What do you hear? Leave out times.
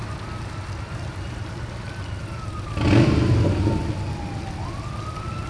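Emergency vehicle siren wailing.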